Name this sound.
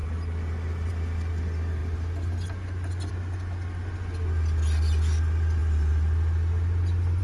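diesel engine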